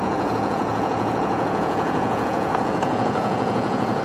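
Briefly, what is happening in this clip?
Water glugging steadily out of a large plastic bottle into a plastic bucket.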